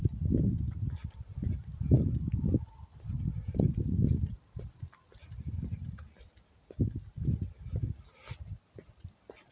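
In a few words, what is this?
handling noise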